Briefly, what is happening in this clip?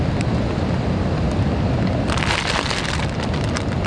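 Steady drizzle, with scattered small drop clicks over a low, even rumble.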